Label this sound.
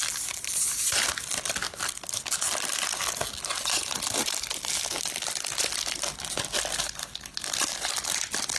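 booster pack wrapper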